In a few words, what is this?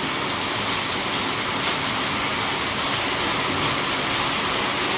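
rain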